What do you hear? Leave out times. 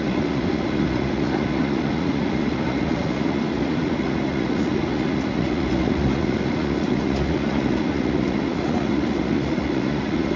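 Steady engine drone and cabin air noise heard inside an airliner as it taxis, even in level throughout, with a faint high whine over it.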